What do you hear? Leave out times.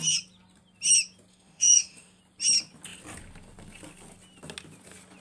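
Newly hatched quail chicks peeping.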